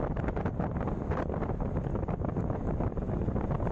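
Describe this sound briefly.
Wind buffeting the microphone of a moving two-wheeler, a steady low rumble.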